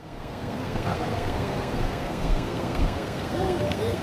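Steady rushing noise that fades in over the first second and then holds, with a faint high, wavering sound near the end.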